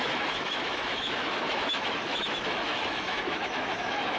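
Crawler tractor running with its tracks clanking, a loud, steady rattling clatter.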